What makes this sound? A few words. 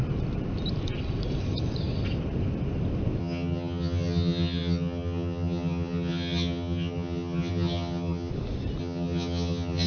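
fish splashing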